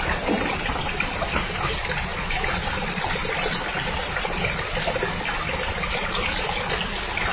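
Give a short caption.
Steady rush of river water running over rocks.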